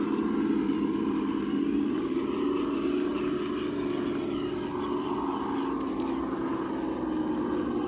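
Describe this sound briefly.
RC scale crawler truck's electric motor and geared drivetrain whining as it is driven over obstacles, the pitch rising and falling with the throttle.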